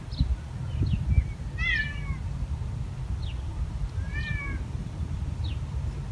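Animal calls: short high falling chirps about once a second, with two louder, longer calls that rise and fall, about two and four and a half seconds in, over a low rumble.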